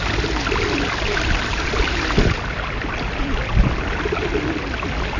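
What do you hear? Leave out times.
Feral pigeons cooing over and over in low, soft repeated calls over a steady rushing background, with a few short knocks.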